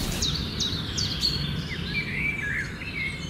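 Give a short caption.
Birds singing.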